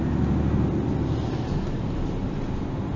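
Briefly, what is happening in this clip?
MAN NG 363 Lion's City GL articulated bus heard from inside the passenger cabin during a ride: steady engine and running noise.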